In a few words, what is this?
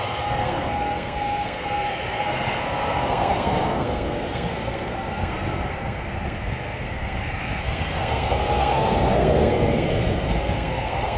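train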